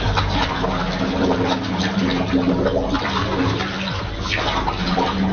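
Water splashing and sloshing in a bathtub as a person thrashes and sinks under the surface, with repeated sharp splashes.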